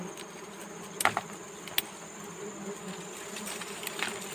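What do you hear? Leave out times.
A swarm of dwarf honey bees buzzing steadily around their disturbed comb. A few short sharp clicks come through.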